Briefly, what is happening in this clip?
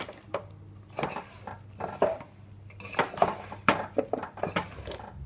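Potato strips being mixed by hand in flour batter in a stainless steel bowl.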